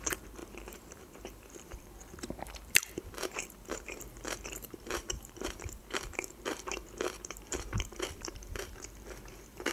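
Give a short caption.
Close-miked mouth sounds of a person chewing a mouthful of sushi roll: a steady run of small wet clicks and crunches.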